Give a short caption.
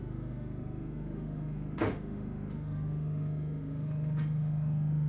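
An engine running steadily.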